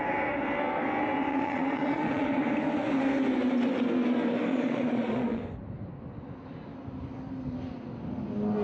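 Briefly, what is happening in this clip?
Touring race car engines at high revs, several cars together. The pitch climbs through each gear and drops on the shifts and lifts, in short clips that change abruptly from one to the next.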